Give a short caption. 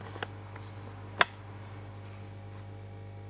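Steady low electrical hum.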